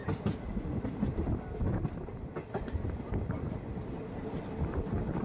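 Passenger train running on the rails: a heavy rumble with many irregular wheel knocks and clatter.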